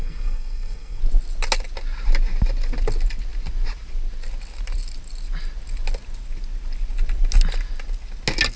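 Water sloshing around a plastic fishing kayak over a steady rumble of wind on the camera microphone, with a few short knocks and clatters of gear against the hull, two bunches of them about one and a half seconds in and near the end.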